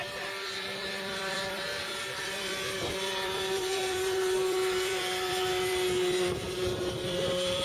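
Small propeller motor of a radio-controlled paper airplane whining in flight, a steady buzzing tone that swells in the middle and shifts slightly in pitch about two-thirds of the way through.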